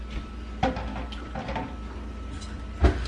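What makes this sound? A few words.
knock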